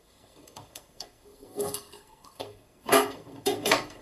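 Scattered light clicks and taps of hands working wires into plastic terminal connectors in a sheet-metal control enclosure. The loudest few come close together near the end.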